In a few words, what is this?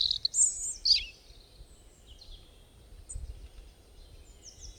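bird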